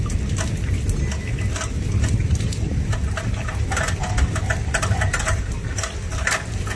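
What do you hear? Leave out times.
Heavy rain falling in a thunderstorm, with thunder rumbling low.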